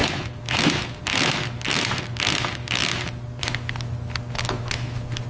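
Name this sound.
ratchet wrench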